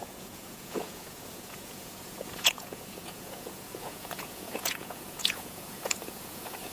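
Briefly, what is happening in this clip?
A man chewing a mouthful of pempek, Palembang fish cake, eaten with broth: quiet mouth sounds of eating, with scattered small clicks of a spoon and fork against a bowl.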